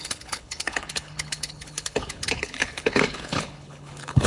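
Rotten walnut wood cracking and splitting in a rapid, irregular run of sharp cracks as the trunk is pulled over with a winch, ending in one heavy thump about four seconds in as the piece gives way.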